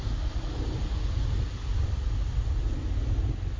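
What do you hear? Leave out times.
Motorcycle riding through a flooded street, heard mostly as heavy wind buffeting on the bike-mounted microphone. Under it run the engine's faint hum and the hiss of tyres through shallow water.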